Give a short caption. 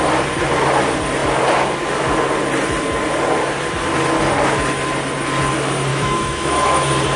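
Cordless stick vacuum cleaner running steadily with a constant motor whine.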